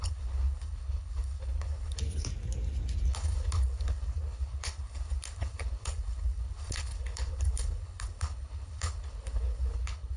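Irregular light clicks and taps of small plastic model-kit parts and hand tools being handled, over a faint steady low hum.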